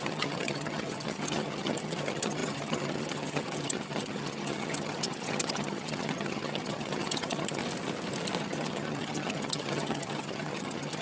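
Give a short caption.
Steady rain pattering on a window, with small crackles and pops from a wood fire in a fireplace.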